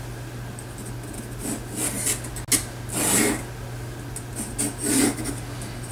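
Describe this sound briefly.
Pencil sketching on rough watercolour paper (Saunders Waterford 300 gsm Rough).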